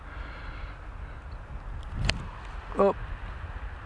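Wind rumbling on an outdoor microphone, with no motor running, during an unpowered hand-launched glide test of a foam RC plane. A single sharp click sounds a little over two seconds in.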